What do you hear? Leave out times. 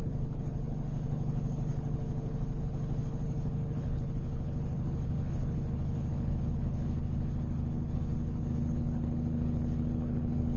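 Peterbilt 379 semi-truck's diesel engine running steadily at constant speed on the highway, heard from inside the cab, with a faint high whine above it.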